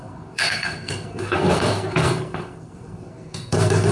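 Metal spoon stirring chicken in thick gravy in a pressure cooker, scraping along the pot's inside with a few sharp clanks against its rim: about half a second in, halfway through, and the loudest near the end.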